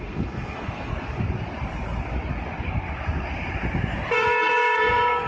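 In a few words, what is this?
car horn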